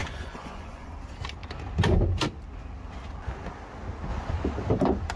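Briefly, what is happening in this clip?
Clunks and clicks of a Jaguar XF Sportbrake's bonnet being released and lifted.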